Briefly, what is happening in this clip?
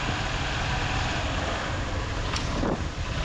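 Motorcycle riding along a street: the engine runs under way, mixed with steady, heavy wind noise buffeting the microphone.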